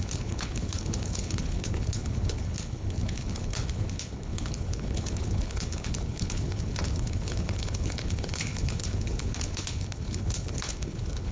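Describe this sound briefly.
Wood fire burning, with frequent sharp crackles and pops over a steady low rumble.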